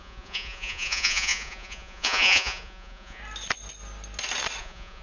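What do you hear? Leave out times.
A small steel padlock and a bunch of metal keys clinking and scraping across a tabletop in about five short bursts.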